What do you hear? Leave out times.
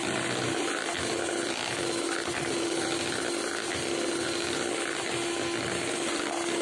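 Electric hand mixer running steadily with a hum, its twin beaters whipping cream in a plastic bowl.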